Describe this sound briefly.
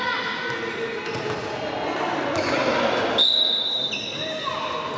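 Youth handball game sounds: players and coaches shouting across the court and the ball bouncing on the wooden floor.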